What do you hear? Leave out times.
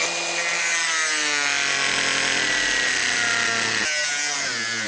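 Cordless angle grinder with a cutting disc: a few clicks and knocks of handling, a short run of the motor that winds up and falls away.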